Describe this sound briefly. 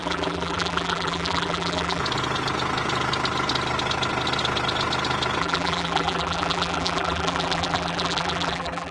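Fendt Xylon tractor's four-cylinder MWM diesel engine running steadily as the tractor manoeuvres.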